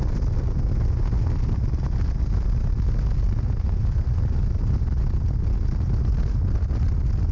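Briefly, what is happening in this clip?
Onboard sound of a 1968 MG Midget race car at speed. Its BMC A-series four-cylinder engine runs under load, largely buried under steady wind buffeting on the open cockpit's camera microphone.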